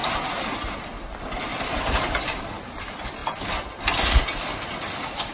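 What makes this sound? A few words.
brush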